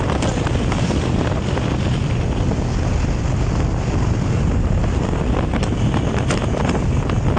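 Wind rushing over the microphone of a Yamaha YBR 125 motorcycle ridden flat out, a steady low rush with the bike's running noise under it. It cuts out for a moment near the end.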